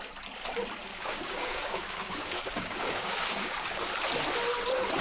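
Water splashing and trickling steadily.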